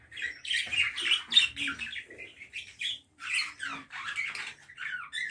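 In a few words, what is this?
budgie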